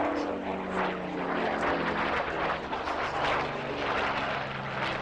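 A de Havilland Mosquito T3's twin Rolls-Royce Merlin engines running loud as it flies by, with propeller noise. The engine note drops in pitch about halfway through.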